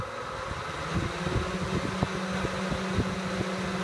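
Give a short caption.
Twin electric cooling fans on a VW car radiator, driven from a 12 V PWM controller, speeding up to full power.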